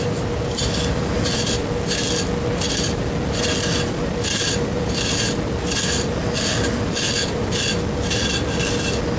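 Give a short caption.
Knife blade (LT Wright Kamrat) scraping dry psoriasis scales off the skin of a shin.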